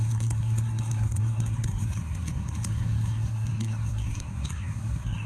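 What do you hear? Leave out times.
Water running through a tube into the base of a large plastic vacuum chicken waterer as it fills, a steady pouring and trickling with a low hum underneath.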